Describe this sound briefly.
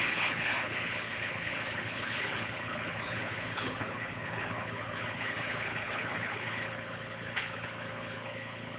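A steady low engine-like hum of a running motor.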